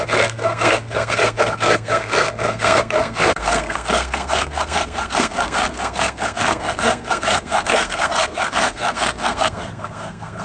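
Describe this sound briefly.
Quick, even rasping strokes of a vegetable being grated on a metal hand grater.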